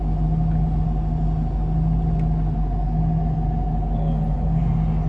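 1995 Suzuki Katana GX's 1000cc SOHC engine idling steadily with the air conditioning switched on, heard from inside the cabin.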